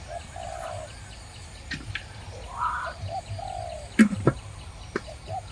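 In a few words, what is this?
bird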